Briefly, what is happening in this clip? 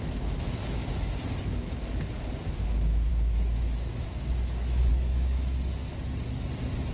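Toyota Kijang Kapsul LGX heard from inside the cabin while driving through heavy rain: a steady engine rumble with the hiss of tyres on a flooded road and rain on the body.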